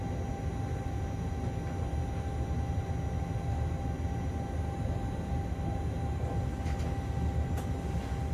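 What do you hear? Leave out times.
Shunting locomotive rolling slowly along yard track, heard in its cab.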